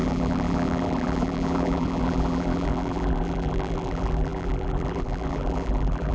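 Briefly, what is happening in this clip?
Suzuki V-Strom 650's 645 cc V-twin engine running under way on a gravel track, its pitch rising and falling a few times with the throttle, over a steady rush of wind and tyre noise.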